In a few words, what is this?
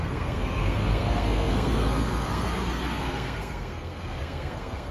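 bus engine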